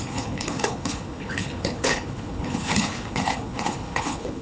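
Soaked urad dal being tipped and shaken from a plastic tub into a steel mixer-grinder jar: scattered light clicks, taps and scrapes of the plastic against the steel rim, with a sharper knock about two seconds in.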